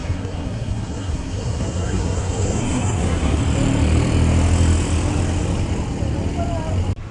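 Quad bike (ATV) engines running, a low steady drone that swells a little around the middle, with faint voices.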